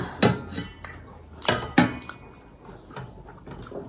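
Brass bowls and plates clinking and knocking as they are handled, about four sharp clinks in the first two seconds with a short metallic ring, then softer handling sounds.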